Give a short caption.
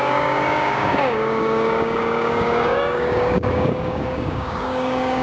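Nissan 370Z's V6 with an aftermarket valvetronic exhaust and Y-pipe, accelerating hard under full throttle.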